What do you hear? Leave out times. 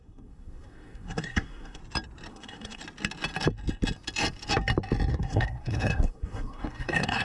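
Irregular scraping, rubbing and knocking of a handheld GoPro camera pushed along against plastic mesh and concrete roof tiles, with a low rumble of handling noise on its microphone.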